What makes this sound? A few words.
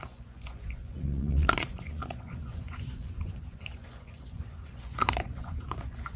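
cat eating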